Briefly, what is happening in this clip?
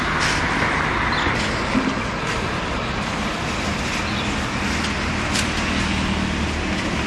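Road traffic: vehicle engines running with a steady low hum.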